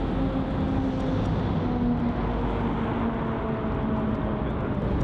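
City street traffic: a steady engine hum that sinks slowly in pitch, over the noise of passing cars.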